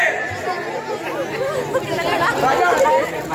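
Many voices talking over one another, with one loud, high-pitched shout at the start.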